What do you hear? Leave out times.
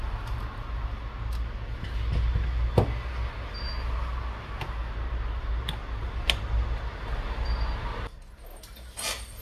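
Samsung Galaxy A51's plastic back cover being pried and peeled off the phone's frame by hand.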